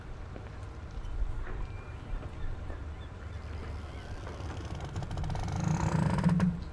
Washington St, Newport, RI, USA - Dock Line
Sound from a dock line.
Zoom h6
Newport County, Rhode Island, United States of America, 1 September 2019